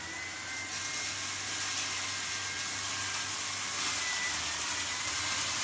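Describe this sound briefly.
Miele C3 Complete canister vacuum cleaner running at full power with its turbo brush, a steady rushing noise with a faint whine, as the brush is pushed forward and pulled back over carpet strewn with rice, couscous and sawdust.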